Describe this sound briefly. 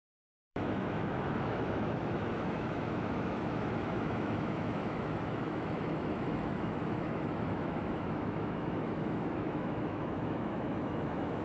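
Steady, loud, even rushing noise of outdoor ambience on a camera microphone.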